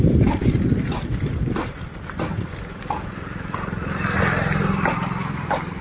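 Low rumble with rattling clicks for the first two seconds, then a motorcycle engine running with a steady low hum; a hiss rises briefly about four seconds in.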